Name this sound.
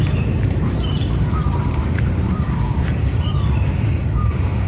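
bird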